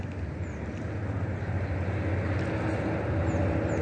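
A motor engine running steadily and growing louder, with faint bird chirps.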